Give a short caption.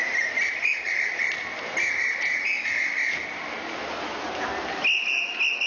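Samba whistle (apito) blown in high blasts over a samba drum group.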